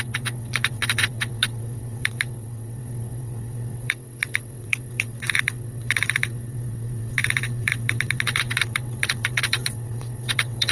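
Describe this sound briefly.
Typing on a smartphone's on-screen keyboard: bursts of rapid key clicks with short pauses between words and phrases, over a steady low hum.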